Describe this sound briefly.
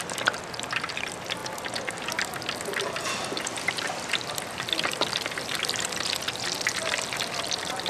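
Battered food deep-frying in hot oil, a dense sizzling crackle.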